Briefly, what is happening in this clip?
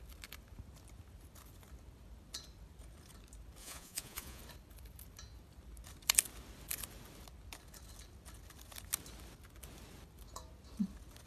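Cockatiel eating popped popcorn from a stainless-steel bowl: irregular sharp crunches and beak clicks, sometimes several in quick succession.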